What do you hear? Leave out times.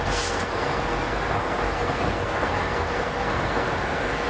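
Steady running noise of a Class 92 electric locomotive on the move, heard from inside its cab, with a steady whine throughout.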